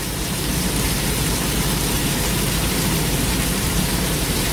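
Chicken breasts and lemon slices sizzling steadily on a George Foreman electric contact grill.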